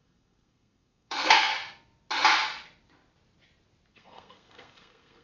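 Two loud metallic clanks about a second apart, each ringing briefly, followed by faint shuffling and handling sounds.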